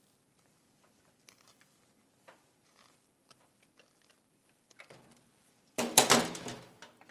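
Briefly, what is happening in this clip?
Hand-tool work on the threaded fitting of a small pressure gauge in an instrument chassis: a few faint metal clicks.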